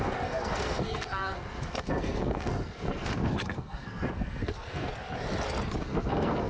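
Stunt scooter wheels rolling over a concrete skatepark bowl, a steady rumble with wind buffeting the microphone. A few sharp clacks of the scooter hitting the concrete break through.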